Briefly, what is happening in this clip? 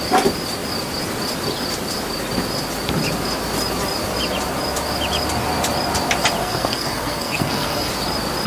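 A cricket chirping steadily, a faint high-pitched trill of rapid, even pulses, with a few soft clicks and rustles.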